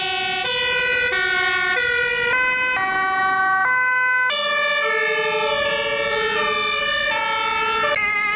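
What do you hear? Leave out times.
Dutch fire engines' two-tone sirens sounding.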